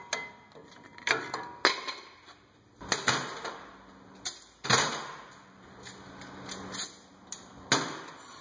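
Irregular clicks, clanks and short rustles of hand tools being picked up and handled at a metal tool cart.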